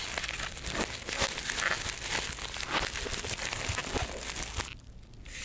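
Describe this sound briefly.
Packaging being handled: crinkling and tearing of wrapping, with scattered small taps and clicks and two short pauses.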